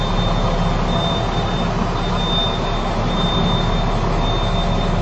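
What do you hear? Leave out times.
Truck's diesel engine running steadily at low speed, heard from the cab as the truck creeps forward, with a thin high whine over the low drone.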